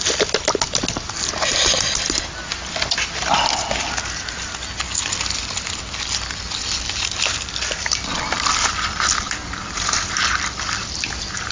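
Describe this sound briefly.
Wet squelching and smearing of hands rubbing chili-garlic paste into whole raw fish, with scattered sharp clicks and crackles.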